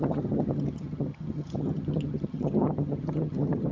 Soundscapes > Nature
bird singing and wind